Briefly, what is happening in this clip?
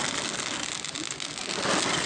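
Crackling and hissing of molten bell bronze running through open sand channels in a foundry floor, with the scrape of workers' iron tools in it.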